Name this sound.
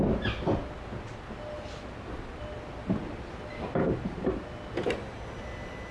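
car engine cranking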